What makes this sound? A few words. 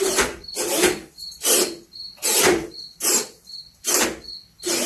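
servo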